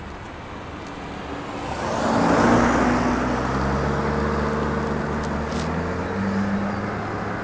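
A car driving past on the road. Its tyre and engine noise swells to a peak about three seconds in, then a steady engine hum carries on as it drives away.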